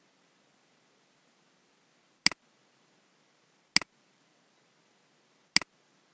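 Three computer mouse-button clicks, about a second and a half apart, each a quick press and release.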